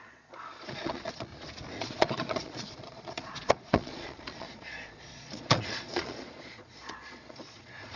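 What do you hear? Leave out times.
Leather jacket rustling, with scattered small clicks and knocks from things being handled inside a car.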